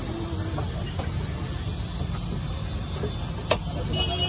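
Steady high hiss and sizzle from the stall's gas burner and wok of frying oil, over a low street rumble, with a sharp utensil click about three seconds in.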